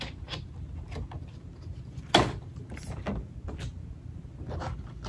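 Letter flash cards being handled and swapped on a wooden card ledge: faint scattered taps and rustles, with one sharper tap about two seconds in.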